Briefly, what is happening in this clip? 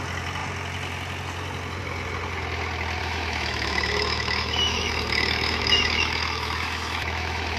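Diesel engine of heavy earthmoving machinery running steadily with a low, even drone.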